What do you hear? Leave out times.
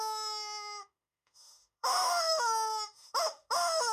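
Rubber chicken squeeze toy squawking as it is squeezed again and again.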